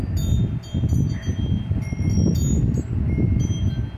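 Wind chimes jingling in gusty storm wind, a few clear ringing notes at a time, over a heavy, fluctuating rumble of wind buffeting the microphone.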